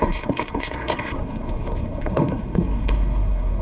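15 mm wrench tightening an engine-mount bolt, metal on metal: a quick run of light clicks for about the first second, then a single sharper click about halfway through.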